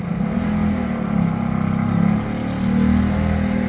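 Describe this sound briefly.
Motorcycle engine running past close by.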